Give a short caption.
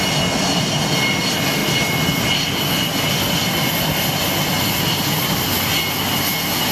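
F/A-18 Hornet twin jet engines running at low power on a carrier flight deck: a loud, steady jet whine with high turbine tones.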